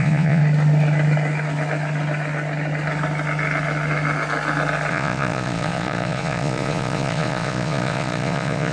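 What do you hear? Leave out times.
Iskra corded electric drill's motor running steadily with no load, its chuck spinning at about 4,800 rpm, giving a constant hum and whir.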